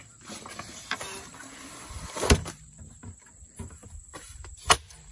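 Folding camp table with a bamboo top and aluminium legs being handled and folded: rustling and light clatter of the metal frame, a loud knock about two and a half seconds in, and a sharp click near the end as parts fold into place.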